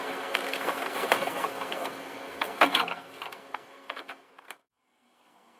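Plastic dashboard of a 1989 Honda Civic hatchback being pulled out of the car: irregular plastic knocks, clacks and scraping as the dash panel comes loose, with the sharpest knocks about three seconds in. The sound thins out and cuts off suddenly near the end.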